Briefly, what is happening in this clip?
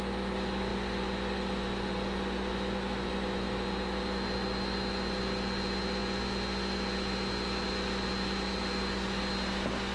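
Steady drone of plant-room machinery: a constant low hum with a thin, steady high whine over it, unchanging throughout.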